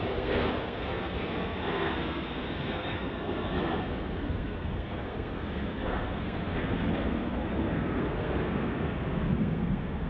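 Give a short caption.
Jet airliner engines at takeoff power.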